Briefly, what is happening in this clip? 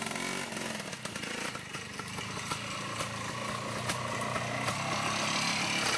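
Vintage trial motorcycle engines being ridden slowly over a steep section, the revs repeatedly rising and falling with throttle blips.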